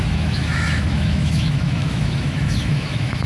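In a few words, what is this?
crow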